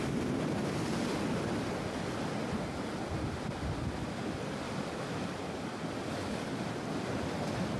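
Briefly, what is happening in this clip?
Sea waves washing against shoreline rocks in a steady rush, with wind on the microphone. The noise swells in a few louder surges.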